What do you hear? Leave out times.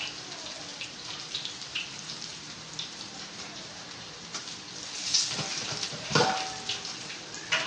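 Whole catfish deep-frying in hot oil in a wok.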